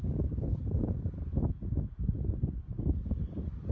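Wind buffeting a phone's microphone: an uneven low rumble that gusts up and dips.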